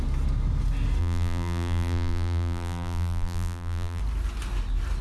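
A low, steady motor rumble with a hum of several steady tones, strongest in the first three seconds.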